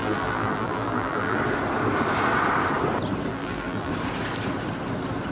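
Sailboat under engine moving along a canal, a steady running noise mixed with wind on the microphone; the wind eases a little about halfway through.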